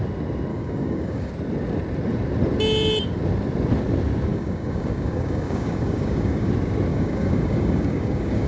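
Motorcycle riding at a steady pace, its engine and road noise making a steady low rumble. About three seconds in, a horn beeps once, briefly.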